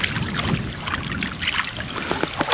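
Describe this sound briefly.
Water splashing and sloshing as a hooked carp thrashes at the surface and is drawn into a landing net.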